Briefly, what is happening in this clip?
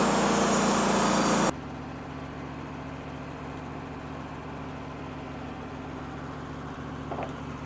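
Wood-Mizer LT15 WIDE band sawmill cutting through a red cedar log.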